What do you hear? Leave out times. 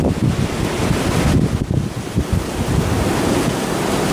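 Wind buffeting the microphone in uneven gusts, a low noise that swells and drops.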